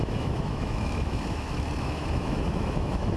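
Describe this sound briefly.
Yamaha XT 500's air-cooled single-cylinder four-stroke engine running under way, mixed with heavy wind rush on the microphone.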